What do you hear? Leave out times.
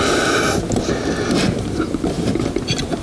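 Hands working wires and the ground screw in a dishwasher's metal junction box.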